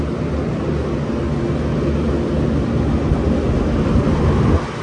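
Glycol chiller condensing unit running steadily: the newly fitted compressor hums under the fan noise of the new condenser fan motors. The loudness dips briefly near the end.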